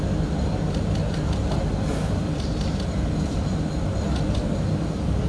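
Steady low rumble of an idling engine, with faint voices in the background.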